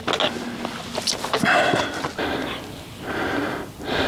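Heavy breathing of a hiker working hard up a steep rocky climb, deep puffs about once a second. A few sharp clicks come in the first second and a half.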